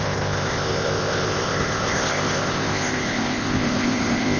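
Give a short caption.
Aluminium loading ramps clanking against a pickup's tailgate as they are set in place, a dozen sharp metallic knocks over a steady engine hum.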